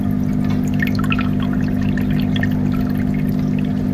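Water trickling and splashing as it is let through into the filter chamber of an aquarium sump, the level on either side of the filter wool evening out. A steady low hum runs underneath.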